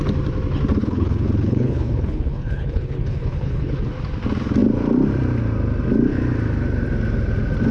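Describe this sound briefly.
ATV engine running while the quad is ridden along a gravel trail, its engine note rising and easing with the throttle. It is heard close up from the handlebars.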